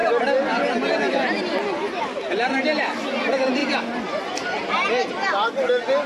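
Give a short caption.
A group of children chattering and calling out at once, many overlapping voices with no single one standing out.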